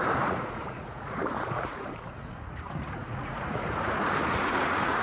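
Small sea waves washing and lapping, swelling louder near the start and again in the second half, with wind on the microphone.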